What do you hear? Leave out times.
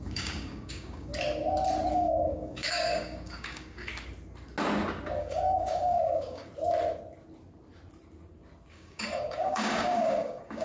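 A dove cooing.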